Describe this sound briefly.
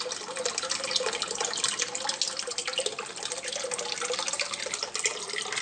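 Water pouring steadily into a small goldfish pond, splashing and trickling without a break, with a wavering mid-pitched tone running under the splash.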